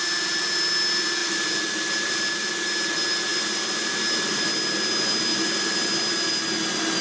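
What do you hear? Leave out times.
Cordless drill running at a steady speed with a constant whine as it bores a pilot hole into a steel conduit leg.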